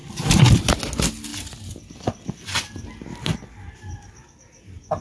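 Black Aseel hen flapping and scuffling as it is set down, a loud burst about half a second in, then a few sharp rustles and taps, and a short cluck near the end.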